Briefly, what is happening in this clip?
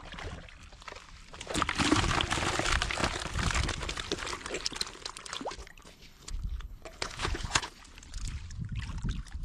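Muddy water and wet mud sloshing and splashing as hands grope through a shallow, drained mud pool for fish.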